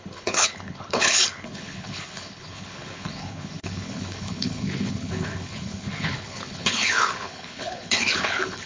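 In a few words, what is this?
wok stirring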